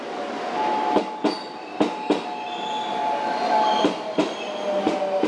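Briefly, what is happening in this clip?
JR West 207 series electric train pulling into a station and braking to a stop: wheels clicking over rail joints and the motors' electric whine falling in pitch as it slows.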